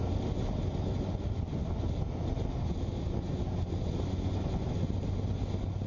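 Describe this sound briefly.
Motorcycle ridden at speed: loud, steady wind buffeting on the microphone over the low, even hum of the bike's engine.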